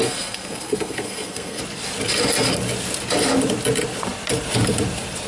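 Scratchy scraping and rustling as a bearded dragon is lifted off a wooden branch by hand: claws scrabbling on the wood and skin rubbing. It comes in a few short clusters from about one and a half seconds in.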